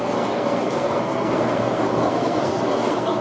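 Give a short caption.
Cabin noise of a Taiwan High Speed Rail 700T train running at speed: a steady rumble and hiss from the running gear and air.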